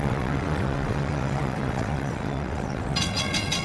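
Steady low outdoor rumble of wind, then about three seconds in a railroad grade-crossing warning bell starts ringing in rapid pulses as the crossing gates activate for an approaching train.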